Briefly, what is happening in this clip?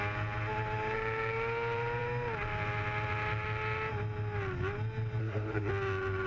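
A racing sport bike's engine heard from on board at high revs: it holds steady.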